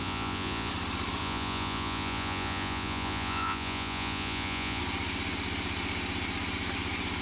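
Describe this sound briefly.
Large vertical band saw running steadily and ripping a teak plank, a constant motor hum under the hiss of the blade in the wood, with a few short knocks of the board.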